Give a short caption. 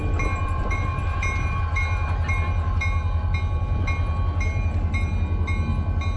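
EMD SD40 diesel locomotive rumbling as it approaches, with a bell ringing steadily.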